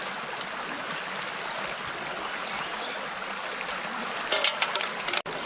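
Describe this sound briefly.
A stream running steadily.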